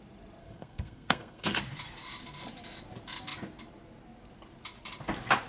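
Hands handling a smartphone and tools on a workbench, with sharp clicks, knocks and rustling starting about half a second in, and a second cluster of clicks near the end.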